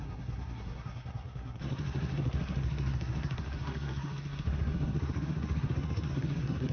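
Royal Enfield Bullet's single-cylinder engine running under way, with an even, pulsing exhaust beat. It gets louder about one and a half seconds in and again a little past halfway.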